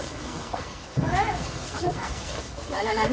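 A young child's high-pitched voice: two short calls or exclamations with wavering pitch, about one and three seconds in.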